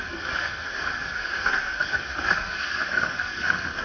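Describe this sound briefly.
Water rushing and slapping against a windsurf board as it sails through choppy water: a steady hiss broken by frequent small splashes.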